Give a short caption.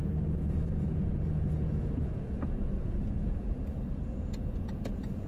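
Steady low engine and road rumble of a car heard from inside the cabin while driving, with a few faint clicks.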